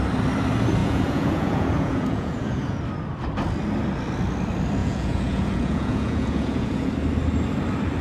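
Street traffic dominated by a heavy vehicle's engine running, a steady low drone that eases briefly midway and then returns.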